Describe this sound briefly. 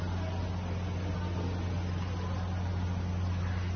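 A steady, loud low hum with a faint hiss over it, unchanging throughout.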